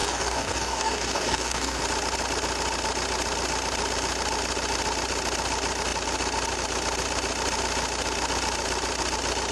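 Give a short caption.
Opel 1.9 CDTI four-cylinder common-rail diesel engine running steadily at idle.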